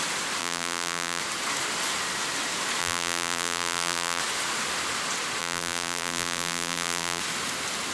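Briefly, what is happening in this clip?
Steady rain: an even hiss with scattered faint drop ticks.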